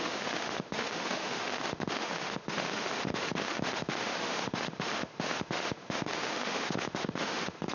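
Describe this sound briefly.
Dense crackling and popping noise throughout, broken by frequent brief dropouts, masking whatever else is there.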